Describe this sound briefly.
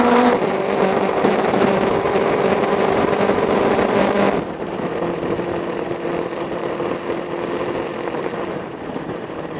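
Motorcycle engine under the rider, pulling up through the gears with its pitch rising in repeated sweeps.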